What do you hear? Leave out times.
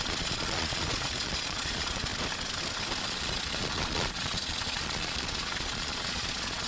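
Electric guitar and bass guitar dragged on ropes over wet asphalt, their pickups recorded through line, together with drum shells scraping along the road: a loud, steady, dense scraping noise with a heavy low end.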